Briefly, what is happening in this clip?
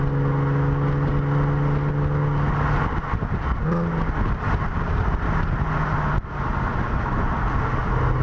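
Audi TT 3.2 V6 engine and exhaust under way.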